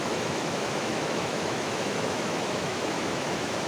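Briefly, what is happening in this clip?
Fast-flowing river rushing over rocks and small rapids: a steady, even rush of water that does not change.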